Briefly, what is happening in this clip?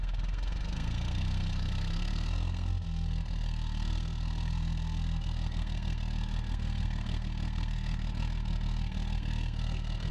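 VP44-injected 24-valve Cummins 5.9 L inline-six diesel idling steadily through a straight-pipe exhaust, having just fired on a -25° cold start.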